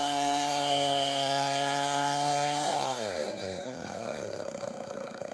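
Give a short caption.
Stihl 070 two-stroke chainsaw cutting into the base of a large standing tree at full throttle.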